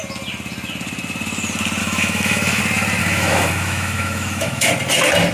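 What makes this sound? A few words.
vehicle engine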